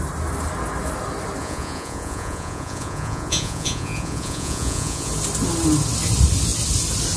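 Meat and vegetables sizzling faintly on a tabletop electric grill over a steady low hum, with two light clicks of tongs against the grill about three seconds in.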